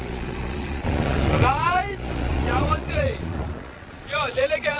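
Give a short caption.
Royal Enfield Himalayan's single-cylinder engine running under way.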